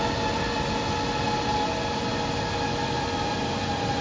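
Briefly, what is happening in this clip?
A corrugator production line running at speed: a steady industrial drone with several constant whining tones over it, unchanging throughout.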